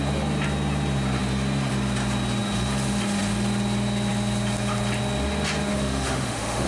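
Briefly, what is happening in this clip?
Idling Peterbilt 320 rear-loader garbage truck with a McNeilus body: its engine speeds up and drops back several times while the hydraulic packer cycles, with scattered clanks and bangs of bulk trash being loaded and compacted in the hopper.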